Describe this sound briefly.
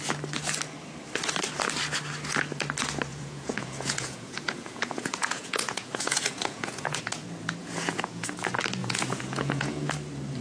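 Soft plastic pack of make-up removal wipes being crinkled and squeezed by hand.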